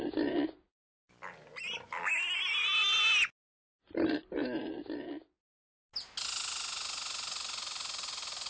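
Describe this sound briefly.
Pigs grunting and squealing in loud separate bursts.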